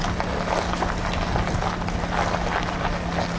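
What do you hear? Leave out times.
Van driving slowly over a gravel dirt road: tyres crunching and popping over loose stones, with a steady low engine hum underneath and some wind noise.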